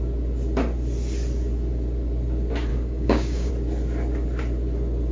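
Light plastic clicks and knocks from an RC rally car being handled and turned over in the hands, three in all, the last near the end the loudest, over a steady low hum.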